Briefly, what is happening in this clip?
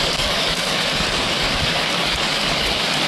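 Pepper-seasoned chicken strips sizzling in an oiled metal pan over a wood fire.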